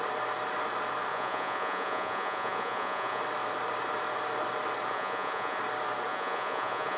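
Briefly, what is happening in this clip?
Steady machine hum with a hiss, unchanging in pitch and level throughout, with a few steady tones running through it.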